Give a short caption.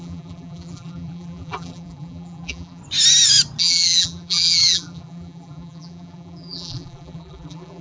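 A small bird's distress calls: three loud, harsh, wavering calls in quick succession, after a short run of four quick high chirps. The caller is the trapped female cinereous tit (gelatik batu) as a hand reaches in and grabs it inside the trap cage.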